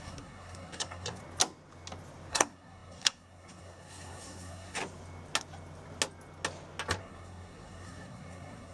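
Steady low mechanical hum with about ten sharp, irregular knocks and clicks over it, the loudest a little before the halfway point and again near the end.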